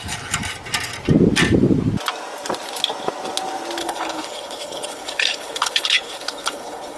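Muffled handling rumble as the camera is moved and set down, then scattered light clicks and knocks of hands working at the car's open engine bay.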